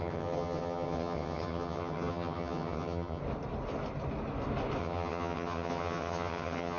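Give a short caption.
Lionel O gauge Polar Express model train running around an oval track, its motor and wheels making a steady running noise on the rails.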